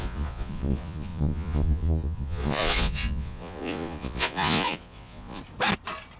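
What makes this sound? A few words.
breaker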